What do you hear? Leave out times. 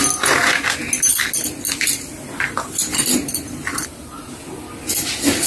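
Light, irregular clicks and clinks from a small knife slitting green chillies lengthwise over a plastic chopping board, with hands handling the chillies.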